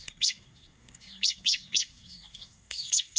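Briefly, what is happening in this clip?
Bar-winged prinia (ciblek) singing.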